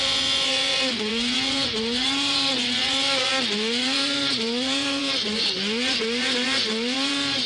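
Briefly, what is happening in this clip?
Snowmobile engine revving while the sled ploughs through deep powder.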